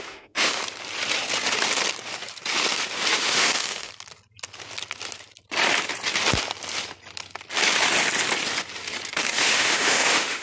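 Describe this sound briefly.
Dry fallen leaves rustling and crunching in irregular bursts.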